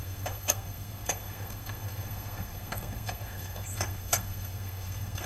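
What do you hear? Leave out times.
Hand ratchet clicking one tooth at a time as it winds a spark plug into the cylinder head.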